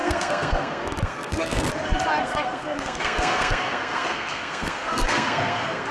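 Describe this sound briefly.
Ice hockey play echoing in a rink: repeated sharp knocks and slams of the puck and sticks against the ice and boards, scattered through, with players and spectators shouting over them.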